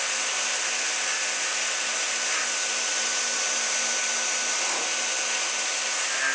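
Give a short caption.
Brother M140X1 compact 5-axis machining center cutting a metal part under flood coolant: a steady loud hiss of coolant spray and chips with a spindle and cutting whine on top. The whine changes pitch and the sound shifts abruptly several times as the operation changes, including turning with the part spun on the table.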